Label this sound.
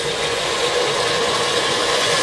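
pouring water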